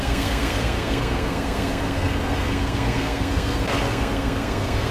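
Steady low rumble and a constant hum from a cruise ship getting under way, heard from its open deck with wind on the microphone. A single sharp click comes about four seconds in.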